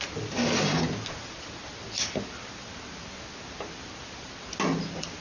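Sharp metallic clicks from a cold-blast kerosene wick lantern being worked and lit, its burner-lift lever latching and its parts moving. There is a single loud click about one and a half seconds in and a quick cluster of clicks near the end, with a soft rustle about half a second in.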